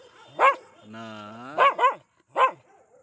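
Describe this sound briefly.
A dog barking aggressively in repeated bursts of barks with short pauses between them.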